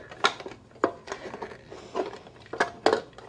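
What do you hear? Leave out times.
Irregular metal clinks, taps and light scrapes as a chrome-ringed LED headlamp is handled and pushed against a motorcycle's headlight bucket in repeated tries to seat it. A faint steady hum sits underneath.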